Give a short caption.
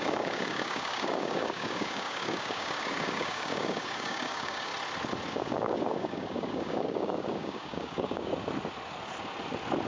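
Utility bucket truck's engine idling steadily.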